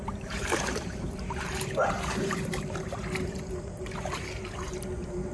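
Shallow water sloshing and splashing in a plastic kiddie pool as a dog wades and paws at the bottom, in irregular bursts.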